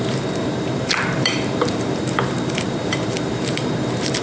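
Wooden spoon stirring and lightly mashing chunks of boiled potato and egg in a glass mixing bowl, knocking against the glass: a few scattered clinks, the sharpest a little over a second in.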